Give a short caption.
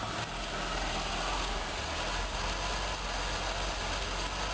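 Ford Mustang's turbocharged 2.3-litre four-cylinder engine idling steadily, still cold from a first start after sitting about two weeks, with a constant low rumble under a steady hiss.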